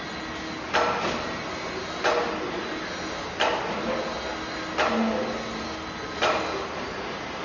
zurich main station, building site - zurich main station, reparation works
platform and railtrack being renovated. machines, workers etc. recorded june 16, 2008. - project: "hasenbrot - a private sound diary"
Zurich, Switzerland